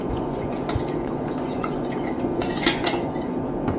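Metal spoon scraping and clinking against a ceramic bowl and a stainless steel pot while a thick flour mixture is spooned in and stirred, with a few sharp clinks, the loudest a little under three seconds in. A steady low hum runs underneath.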